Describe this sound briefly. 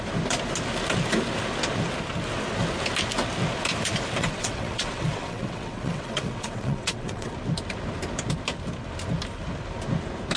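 Heavy thunderstorm rain mixed with hail pelting a car's roof and windows, heard from inside the car: a steady rush of rain with frequent sharp clacks of hailstones striking the car.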